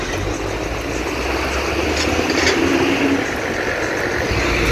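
Car on the move: steady engine and road noise with a low rumble that grows a little louder toward the end.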